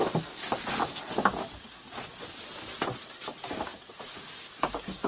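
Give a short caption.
Irregular rustling and scuffing of a seine fishing net and plastic sheeting being handled, in uneven bursts with a few sharp knocks.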